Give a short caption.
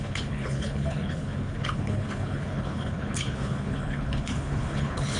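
Close-up eating sounds: chewing with lip smacks and soft wet squishes as fingers work dhido and chicken curry, in scattered short clicks over a steady low hum.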